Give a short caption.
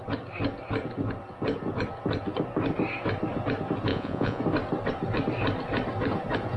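Double-nut ball screw on an Optimum MH28V mill's X-axis being turned by hand through its coupling, running the table along its travel: a rapid, even run of ticks from the ball nut, with a faint steady hum underneath.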